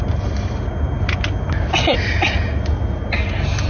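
Plastic soda bottle cap being twisted, giving a few small clicks, over a steady low rumble inside a car; a short vocal exclamation about two seconds in is the loudest sound.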